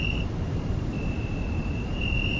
La Roque-sur-Cèze, France - gri
grillons vignes grenouilles tente nuit rivière